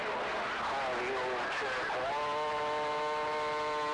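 CB radio receiver hissing with heavy static under a garbled voice coming over the air, then a steady held tone with several overtones from about two seconds in.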